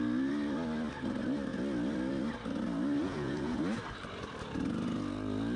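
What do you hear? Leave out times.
FPV quadcopter motors and propellers whining.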